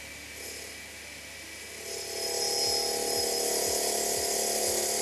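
Raimondi Pikus 130 wet tile saw running with its diamond blade spinning. From about two seconds in, the blade grinds into an aluminium oxide dressing stone, a louder grinding with a steady tone over a hiss, to dress the blade and expose fresh diamonds. The grinding stops near the end.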